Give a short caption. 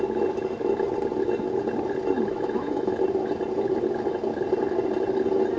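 A thin stream of tap water running steadily into a stainless steel kitchen sink.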